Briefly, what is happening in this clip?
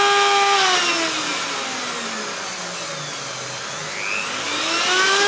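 Electric plunge router running at a steady high whine.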